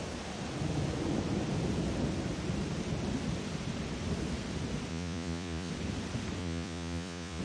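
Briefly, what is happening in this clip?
Thunderstorm.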